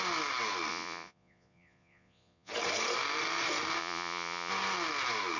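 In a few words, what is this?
blender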